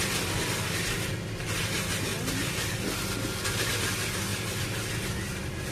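Disposable plastic gloves crinkling and rustling as gloved hands roll a small ball of soft cookie dough between the palms.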